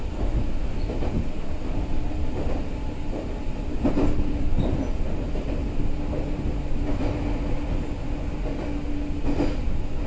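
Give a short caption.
Meitetsu 6000 series electric train running at speed: a steady low rumble and motor-gear hum.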